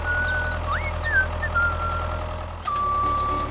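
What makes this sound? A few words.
truck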